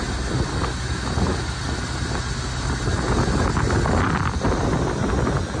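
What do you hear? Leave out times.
The Peterbilt 357 truck's diesel engine runs steadily, driving the hydraulic inspection boom as it swings. Wind buffets the microphone in gusts.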